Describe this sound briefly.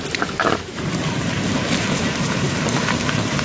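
Omelette sizzling in oil in a small pan on a portable gas stove.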